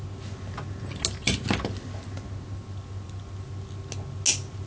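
Small clicks and taps of tiny metal parts being handled while an E-clip is fitted onto an RC car shock shaft. A few light clicks come a little over a second in, and one sharp click comes about four and a half seconds in.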